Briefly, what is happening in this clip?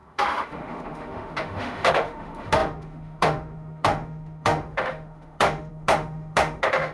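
Hand hammer striking a hot forge-welded steel billet on the anvil to draw it thinner.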